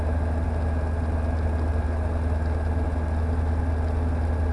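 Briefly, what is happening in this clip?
Rotax 912 four-cylinder engine and propeller of a Czech Sport Aircraft PS28 Cruiser idling steadily on the ground, heard from inside the cockpit as an even, low drone.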